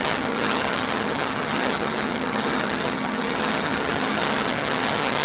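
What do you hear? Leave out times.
Model airplane's motor and propeller running at a steady speed, a constant hum heard from on board, with wind rushing over the onboard camera.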